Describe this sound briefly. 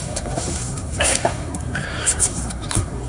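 Basketball trading cards being flipped through by hand: quiet slides and soft ticks of card against card.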